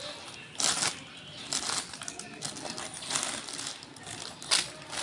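Rustling and crinkling of folded cotton garments and their clear plastic wrapping being picked up and shifted by hand, in several short bursts, the loudest about a second in and another near the end.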